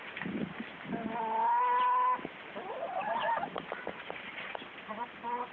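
Chickens calling and clucking, with one long held call lasting about a second, a second in. Short clicks are scattered throughout.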